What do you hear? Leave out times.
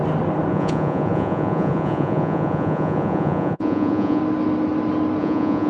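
Steady machinery noise with a constant hum.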